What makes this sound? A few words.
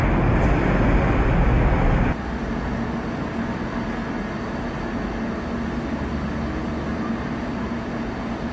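traffic noise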